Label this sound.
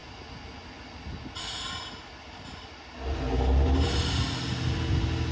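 diesel train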